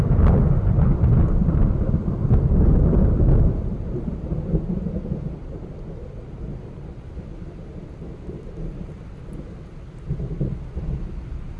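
Loud, deep thunder rumbling with several sharp cracks in the first few seconds. It then dies away to a low rolling rumble over steady rain, and a smaller rumble swells up near the end.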